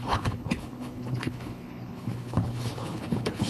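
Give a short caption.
A cardboard shoebox and its paper being handled as a pair of Vans sneakers is unpacked.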